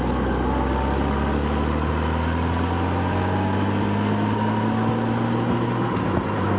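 Honda GL1800 Goldwing's six-cylinder engine running under way with wind and road noise. Its pitch climbs slowly as the bike gathers speed and dips briefly about six seconds in.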